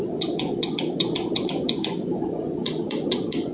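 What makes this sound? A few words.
computer mouse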